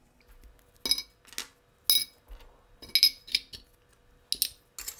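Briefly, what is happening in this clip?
Small metal lighter parts and tools clinking and tapping on a workbench: an irregular run of about fifteen sharp metallic clinks, some ringing briefly.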